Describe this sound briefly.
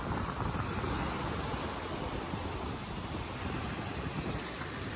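Ocean surf washing on a beach, with wind buffeting the microphone in low gusts.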